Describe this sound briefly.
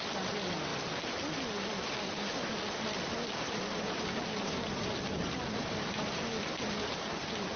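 Steady rain with an even hiss and patter, used as a masking bed, with a faint, indistinct voice wavering beneath it.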